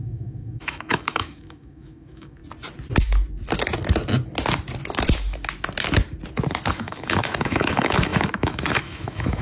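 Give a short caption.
Clear plastic film on a new iPod touch being peeled and crinkled by hand.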